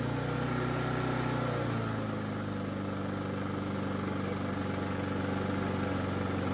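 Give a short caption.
Small four-stroke petrol lawn mower engine running.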